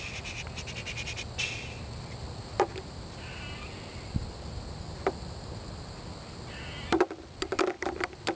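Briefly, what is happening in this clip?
Plastic cooler and a plastic cup of wet espresso grounds being handled.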